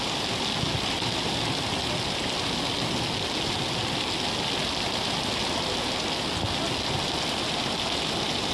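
Heavy rain falling together with floodwater rushing down a street, a steady, even hiss with no breaks.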